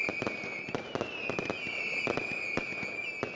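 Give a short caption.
Professional fireworks display: a rapid, unbroken string of bangs and crackles from bursting shells over a continuous high, wavering whistle.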